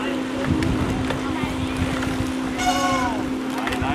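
Outdoor race-side ambience: wind rumbling on the microphone under a steady low hum. A single short call from a spectator's voice, falling in pitch, comes about three seconds in.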